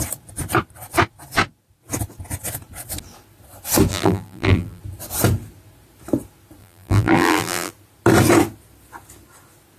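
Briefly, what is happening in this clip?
A hand peeler scraping the green skin off a whole papaya.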